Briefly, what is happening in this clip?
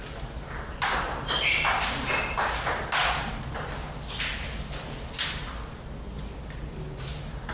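Table tennis rally.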